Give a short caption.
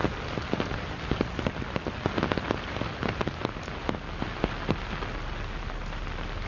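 Steady rain falling.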